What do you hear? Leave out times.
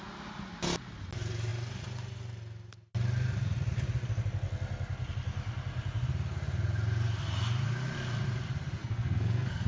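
Off-road side-by-side buggy engine running close by. It is throttled up and down several times in short rises and falls, as when crawling over rough ground.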